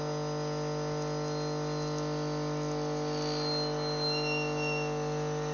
Kaliningrad, Russia, electromagnetic field under the bridge
standing under the bridge with electromagnetic antenna and listening to the traffic above